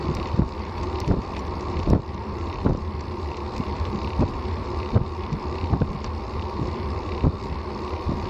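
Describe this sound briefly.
Wind buffeting a bike-mounted action camera's microphone on a road bike moving at about 19 mph, with steady road and tyre rumble and frequent small irregular knocks.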